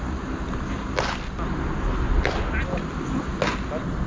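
A baseball popping into the catcher's leather mitt three times, sharp single smacks about a second and a quarter apart, as successive pitches are caught without a swing.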